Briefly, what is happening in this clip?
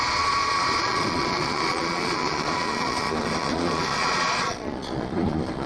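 Ganz UV tram heard from inside the car.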